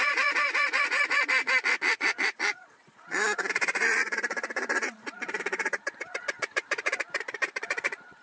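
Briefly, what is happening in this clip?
Loud, rapid goose calling.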